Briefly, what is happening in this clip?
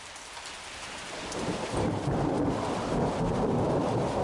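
Heavy rainstorm noise with a deep rumble.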